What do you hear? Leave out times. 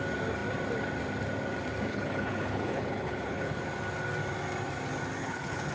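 Corn-snack filling extruder line running: a steady mechanical clatter with a constant high hum.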